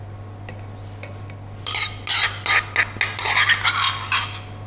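A metal spoon scraping and clinking against a bowl as ceviche is scooped out. It is a quick run of clinks and scrapes starting about two seconds in.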